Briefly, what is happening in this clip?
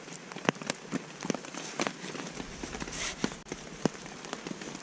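Camping gear being packed by hand: nylon stuff sacks and bags rustling and crinkling as they are stuffed and cinched, with many irregular small clicks and scrapes.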